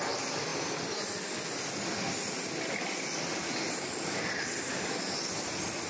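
Several electric radio-controlled touring cars of the 17.5-turn brushless motor class racing round the track. Their motors and drivetrains give a high whine that rises and falls as the cars accelerate, brake and pass, over a steady hiss of tyres.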